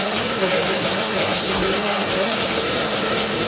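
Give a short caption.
Small combined rice mill and grain crusher running: a steady motor hum under the dense rushing noise of the mill working the grain.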